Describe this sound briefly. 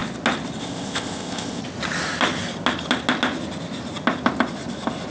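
Chalk writing on a blackboard: irregular sharp taps of the chalk striking the board, with a few short scratchy strokes between.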